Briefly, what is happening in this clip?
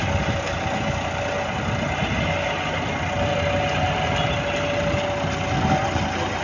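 John Deere 5210 tractor's diesel engine running steadily, with a faint steady whine over it, as the tractor is driven through deep paddy-field mud on cage wheels while bogged down.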